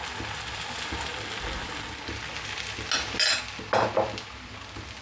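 Butter and egg batter sizzling faintly and steadily in a non-stick frying pan as the batter is ladled into bread slices. About three to four seconds in come a few sharp clinks and knocks of a steel ladle against metal.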